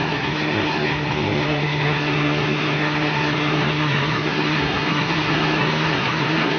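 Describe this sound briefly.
Triumph Speed Triple 1200 RS's inline three-cylinder engine running while riding at road speed, its note rising and falling gently with the throttle.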